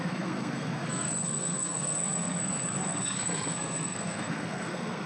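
Outdoor ambience with a steady low hum. About half a second in, a thin, steady high-pitched whine starts and holds for about three seconds before fading, and a few quick descending chirps come midway.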